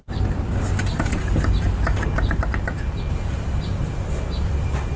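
A scatter of light, sharp metallic clicks and taps, mostly in the first half, as small steel and copper parts of a hydraulic valve are handled on a workbench, over a low steady background hum.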